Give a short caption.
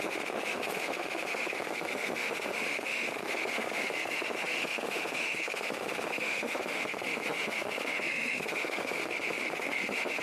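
Fireworks display: a dense run of crackling and bangs from many shells.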